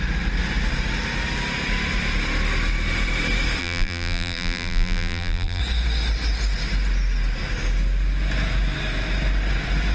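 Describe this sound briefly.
Onboard sound of a racing go-kart's engine running hard through laps of an indoor track, with a heavy low rumble and faint whines that rise and fall as the kart slows and accelerates through the corners.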